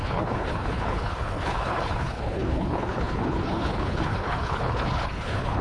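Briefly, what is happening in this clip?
Skis running over freshly groomed corduroy snow.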